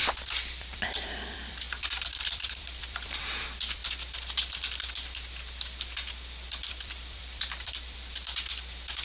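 Typing on a computer keyboard: short irregular runs of keystroke clicks, with a steady low hum underneath.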